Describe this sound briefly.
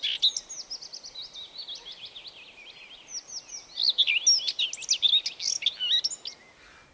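A songbird singing faintly in quick runs of high chirps and trills.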